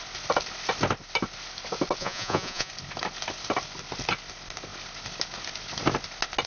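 Onions, green peppers and dried tomatoes frying with a faint steady sizzle in a stainless steel pot, while a wooden spoon stirs them, knocking and scraping irregularly against the pot.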